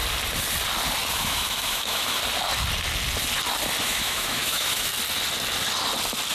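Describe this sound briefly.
Chicken pieces frying in spiced oil and masala in a kadai (the kosha stage of a curry), stirred and scraped with a spatula.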